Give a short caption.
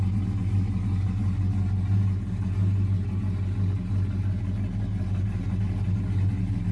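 1969 Ford F100's 390 FE V8 idling through dual Borla ATAK mufflers with an X-pipe, a steady low exhaust note.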